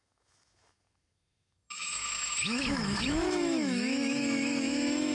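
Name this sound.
quadcopter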